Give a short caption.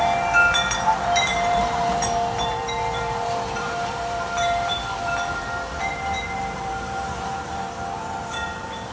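Metal tube wind chimes ringing.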